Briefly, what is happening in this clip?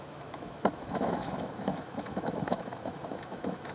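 Scattered light clicks and knocks from handling gear in a small boat, irregular and unrhythmic.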